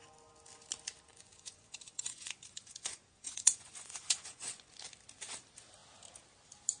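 Wavy-edge craft scissors cutting along the edge of crepe paper: irregular crisp snips with crinkling of the paper, starting about half a second in.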